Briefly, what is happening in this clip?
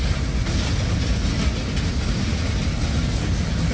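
Freight cars of a mixed freight train rolling past, a steady low rumble of steel wheels on rail.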